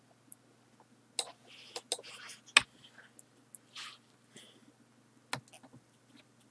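Scattered clicks from a computer mouse, about six sharp ones with the loudest about two and a half seconds in, with a few soft rustles between them over a faint steady low hum.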